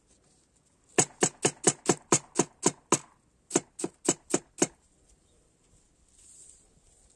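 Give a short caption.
Cleaver chopping red onion on a wooden cutting board.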